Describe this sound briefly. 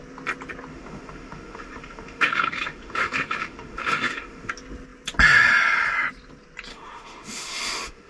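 A person drinking beer from an aluminium can in long pulls, with repeated gulping and swallowing sounds.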